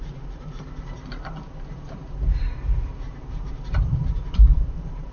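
Computer mouse handling while drawing: soft clicks and low thumps of the mouse and hand against the desk, with a sharper thump near the end.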